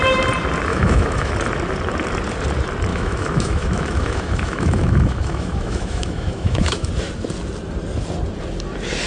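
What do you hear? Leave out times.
SpeedSavage S11 electric scooter rolling over brick-paved streets.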